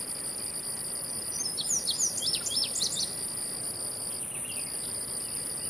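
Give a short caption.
Insects trilling: a continuous very high drone.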